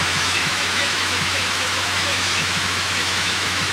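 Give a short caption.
A steady rushing noise, even and unbroken.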